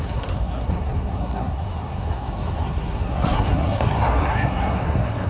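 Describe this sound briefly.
Running noise of an Avanti West Coast Class 390 Pendolino electric train at speed, heard from inside the carriage.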